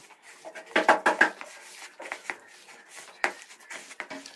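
Hands kneading chicken mince with spices in a plastic bowl: irregular squelches, clicks and knocks against the bowl, loudest about a second in.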